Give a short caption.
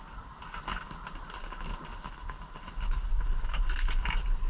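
Handling noise inside an ice-fishing shelter: rustles, light scrapes and clicks as two ice rods are held and jigged, over a faint steady hum and whine.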